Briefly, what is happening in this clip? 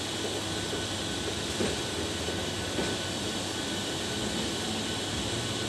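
MEMU electric passenger train running steadily, with two short horn blasts.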